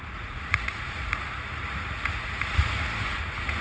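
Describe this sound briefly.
Skis running through deep fresh powder snow, a continuous swishing hiss that starts as the skier pushes off, with wind rumbling on the camera microphone and a few sharp knocks along the way.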